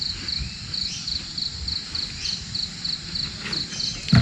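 Insects chirping in a steady, even rhythm, about three high chirps a second, over a low rumble. A single dull thump sounds near the end.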